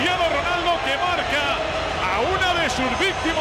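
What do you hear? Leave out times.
Spanish-language TV football commentary: a commentator talking continuously over a steady background of stadium noise.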